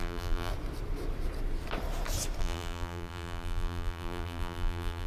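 Oil pastel rubbing and scratching on paper as a drawing is coloured in, with one sharp click about two seconds in.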